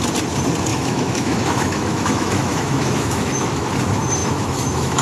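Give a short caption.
Small ride-on kiddie train running round its loop of rail track: a steady rumble with irregular clicks from the wheels on the track.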